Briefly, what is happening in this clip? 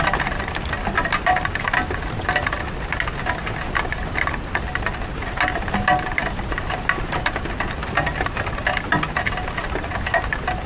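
Light rain pattering on a clay tile roof: a steady hiss with many irregular drops tapping.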